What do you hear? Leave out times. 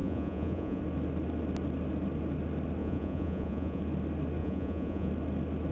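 Steady low drone of an airliner cabin in flight, unchanging throughout.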